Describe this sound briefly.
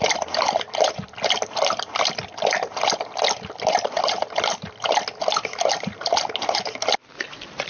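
Dog lapping water with its tongue.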